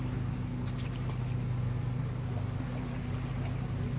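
A boat's engine running steadily at one even pitch, with a few faint ticks about half a second in.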